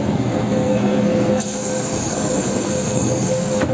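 Metro train running sounds from aboard an MTR M-Train at an underground platform: a steady rumble, with a held tone starting about half a second in and a high hiss about one and a half seconds in, both cutting off shortly before the end.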